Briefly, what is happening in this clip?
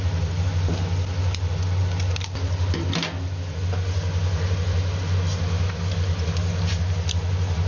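A loud, steady low hum, like a machine running, throughout, with scattered light clicks and taps from handling raw seafood and a knife working on a plastic cutting board.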